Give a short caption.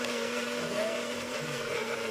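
Countertop blender running steadily at an even pitch, blending a thick smoothie in its tall jug.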